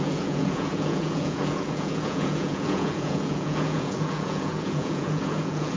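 A steady low hum with a faint hiss behind it, unchanging throughout.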